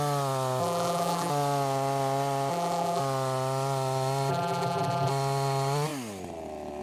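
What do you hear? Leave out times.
JonCutter G2500 25.4cc two-stroke top-handle chainsaw running at full throttle through a 10-inch poplar log.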